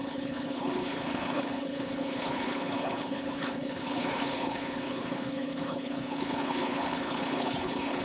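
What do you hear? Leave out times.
Woodturning lathe running with a steady motor hum while a turning tool cuts into the spinning wooden spindle blank.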